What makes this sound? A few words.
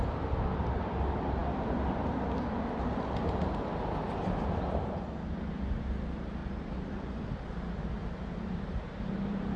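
traffic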